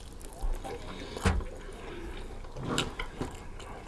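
Close-up eating sounds of a person biting and chewing crispy fried chicken wings, with a few sharp crunches about one and a half seconds in and again around three seconds.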